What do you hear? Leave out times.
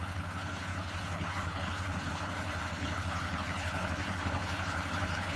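Kubota SR40 combine harvester working in a rice field: its diesel engine and threshing machinery run steadily with a low hum.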